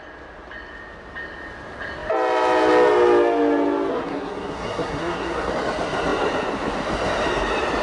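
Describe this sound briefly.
Horn of Amtrak's Siemens ALC-42 Charger locomotive sounding three blasts as the Empire Builder passes.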